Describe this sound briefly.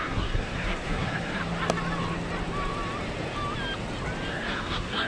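Seabird colony: many birds calling over one another in short, rising and falling cries.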